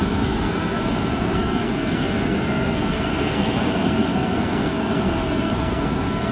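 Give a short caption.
Steady machinery drone with a constant high whine over a low rumble.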